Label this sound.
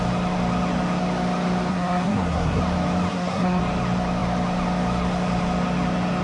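goal horn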